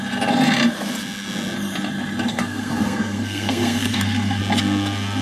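Electric motor of a small boilie dough mixer running, its finger-paddle axis whisking eggs and liquids in a stainless steel pot, with a steady low hum and continual irregular rattling and scraping from the pot. The hum drops away near the start and returns about three seconds in.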